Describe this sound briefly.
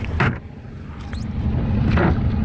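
Steady low rumble on a boat deck.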